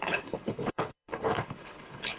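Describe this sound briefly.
Irregular light clicks and knocks of wooden jig parts and small metal hardware being handled and set in place on a table, about a dozen separate taps.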